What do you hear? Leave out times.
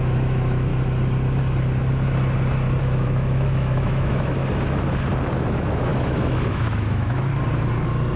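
Engine of a small vehicle running steadily while being driven along at an even pace, heard from the rider's seat as a constant low hum.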